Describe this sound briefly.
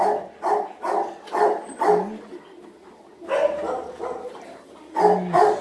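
A dog vocalizing in bursts with short pauses: short barks mixed with longer calls that bend up and down in pitch.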